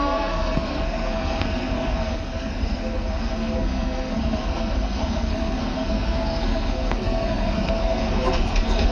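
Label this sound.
train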